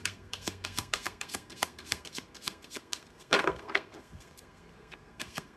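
A tarot deck being shuffled by hand: a quick run of card slaps, about four a second, then a louder rustling flurry of cards about three and a half seconds in, followed by quieter handling.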